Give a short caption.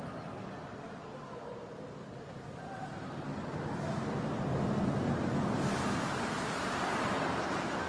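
Recorded ocean surf played through the loudspeakers of an immersive wave-projection room.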